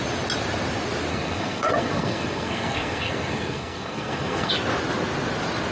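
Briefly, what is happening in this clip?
Small bird chirping at irregular intervals, short high chirps each dropping slightly in pitch, over a faint outdoor hiss.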